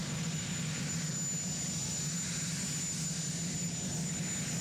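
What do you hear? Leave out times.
Marine One, a Sikorsky VH-3D Sea King helicopter, sitting on the ground with its turbine engines running: a steady engine noise with a constant high-pitched turbine whine.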